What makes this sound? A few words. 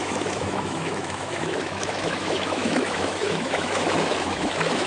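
river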